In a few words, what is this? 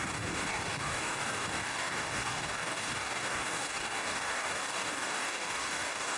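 thunderstorm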